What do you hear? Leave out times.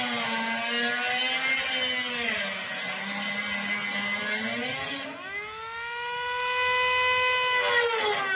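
Handheld rotary tool cutting a hole in a Craftsman lawnmower hood: a high motor whine that sags lower in pitch as the bit bites into the cut and climbs back to full speed when it is eased off. This happens several times.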